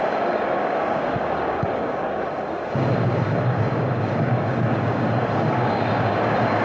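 Stadium crowd at a football match: a steady din of thousands of voices and chanting, which shifts abruptly about two and a half seconds in. Near the end a referee's whistle blows briefly for a foul, giving a free kick.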